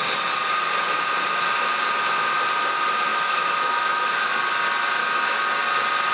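Old wainwright's bandsaw running, about 110 years old, its wheels turning in oil-filled plain bearings rather than ball bearings. It makes a steady high whine over an even hiss.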